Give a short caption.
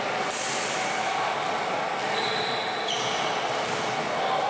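Basketball game play in a reverberant gym: the ball dribbling and sneakers squeaking several times in short, high chirps on the court floor.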